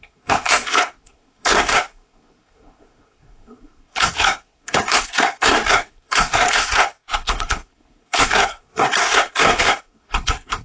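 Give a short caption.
Clover 810S manual typewriter being typed on, its keys striking in sharp clacks. The typing comes in a few short bursts with pauses.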